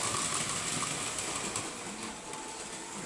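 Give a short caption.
Märklin H0 model trains running on the layout's metal track: a continuous hiss of wheels and motors.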